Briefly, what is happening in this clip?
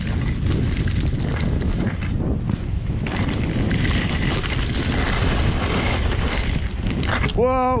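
Steady rush of wind on a chest-mounted action camera and ski-bike skis sliding over snow on a downhill run. It is broken by a few short wordless vocal whoops.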